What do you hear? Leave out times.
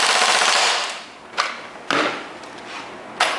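WE G39C gas blowback airsoft rifle firing.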